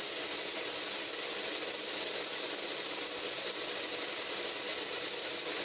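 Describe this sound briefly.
Small electric motors and gearing of a Meccano model tractor and conveyor running with a steady whine as the tractor's PTO tips the trailer.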